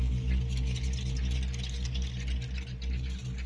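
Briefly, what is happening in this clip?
Film soundtrack.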